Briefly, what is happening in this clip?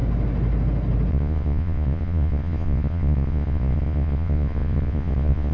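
Cabin noise inside a moving Metronit articulated bus: a steady drivetrain hum with road and rattle noise.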